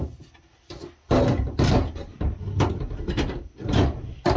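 Flat-blade screwdriver prying at the steel case cover of a Cisco PIX 501 firewall: irregular metal scraping and knocking, with a sharp click about four seconds in.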